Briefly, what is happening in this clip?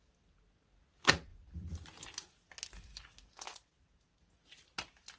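Bubbly slime being pressed, squeezed and stretched by hand: irregular sharp pops and clicks, with short softer rustling sounds between.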